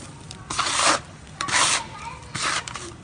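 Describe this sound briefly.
Dry grey sand-cement crumbled and rubbed between the hands in a bowl.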